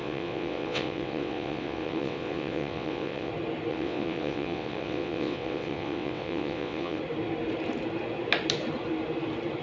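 A ladle stirring vegetables through broth in an aluminium pot, with a few sharp clinks of the ladle on the pot: one about half a second in and two close together near the end, the loudest sounds. A steady hum runs underneath.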